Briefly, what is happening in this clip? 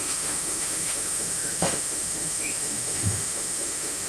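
A stockpot of broth boiling on a gas hob, with a steady hissing bubble.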